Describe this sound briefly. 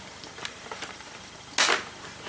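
Irregular light clicks and taps from hands handling a laptop's hard plastic bottom case and the camera being moved about.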